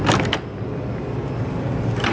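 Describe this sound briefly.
Hotel room key-card lock and door being opened.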